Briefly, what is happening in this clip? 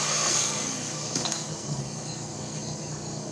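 Horizontal boring machine (1942 Giddings & Lewis Model 25) running with a steady motor hum while its boring bar works in the rear main seal bore of a Ford 302 engine block.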